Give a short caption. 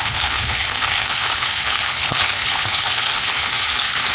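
Meat sizzling steadily in a hot frying pan, with many small crackles, while a slotted spatula stirs it.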